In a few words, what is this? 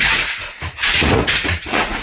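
dog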